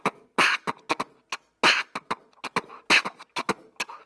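Beatboxing close into a studio microphone, hands cupped around the mouth: a quick, uneven rhythm of sharp drum-like mouth hits, some short and clicking, some hissy like a snare or hi-hat.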